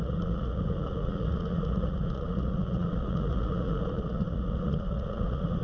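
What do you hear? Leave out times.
Eliminator 31 XO Speedster powerboat running flat out at about 70 mph: a steady engine drone mixed with the rush of wind and water.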